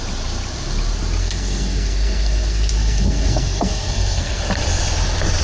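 Car engine and road noise heard from inside the cabin: a low rumble that rises about half a second in as the car pulls away from a standstill. A few sharp clicks are scattered through it.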